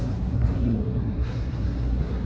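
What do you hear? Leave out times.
Steady low rumble of room noise with a constant low hum and a few faint clicks.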